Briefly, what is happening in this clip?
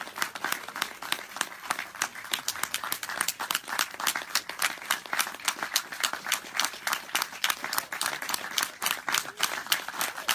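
Audience applause.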